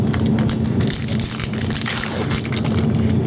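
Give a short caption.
A foil hockey-card pack wrapper being torn open and crinkled by hand.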